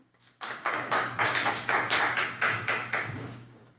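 Audience clapping after a public speaker finishes, a quick irregular patter of many hand claps that starts about half a second in and dies away just before the end.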